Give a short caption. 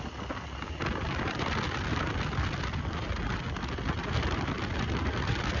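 Steady rushing noise of a moving vehicle, with wind buffeting the microphone.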